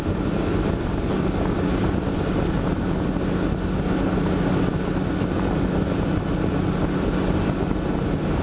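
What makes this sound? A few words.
vehicle engine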